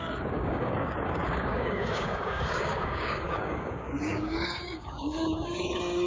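Drift cars at high revs, a 1JZ inline-six Nissan Silvia S15 among them, with engine noise and tyre skidding mixed into a dense wash of sound. From about three and a half seconds in, a steady high engine note is held, rising slightly.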